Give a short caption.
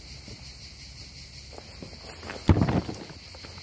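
A steady, high-pitched chorus of insects chirring in a fast, even pulse.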